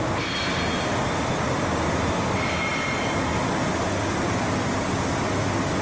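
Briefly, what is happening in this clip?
Steady, loud rushing noise of heat-treatment shop machinery around a gas carburising furnace and its quench tank.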